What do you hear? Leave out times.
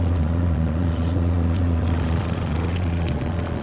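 Porsche 911's air-cooled flat-six idling steadily, heard from inside the cabin.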